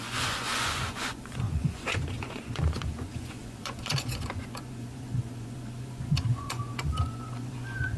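Sharp metal clicks and clacks as the CPU socket's steel load lever is unhooked and the retention plate is lifted on an LGA1366 motherboard, over a steady low hum. Near the end someone whistles a few short notes, each a step higher than the last.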